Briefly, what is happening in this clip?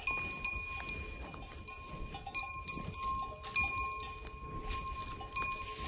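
Bells on grazing livestock clinking and clanking irregularly at several different pitches.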